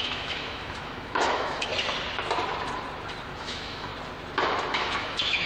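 Tennis rally: sharp hits of a tennis ball, racket strikes and bounces on a hard court, coming a second or two apart.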